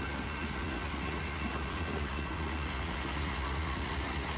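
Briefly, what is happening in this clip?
Amtrak passenger coaches rolling past at close range: a steady heavy rumble of wheels on rails.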